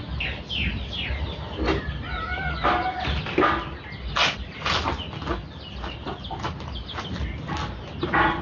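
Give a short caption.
Close-up eating sounds: fingers working rice and curry on a plate and wet chewing, with sharp smacks and clicks.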